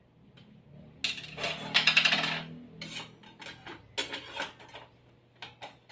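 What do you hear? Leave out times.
Metal clinks, taps and rattles of a circular saw blade being changed by hand: the arbor bolt, washers, blade and hex key are knocked and set down.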